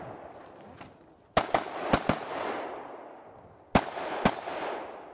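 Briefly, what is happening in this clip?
UR-15, an AR-15-type semi-automatic rifle with a 20-inch barrel and three-chamber compensator, fired in quick pairs and short strings.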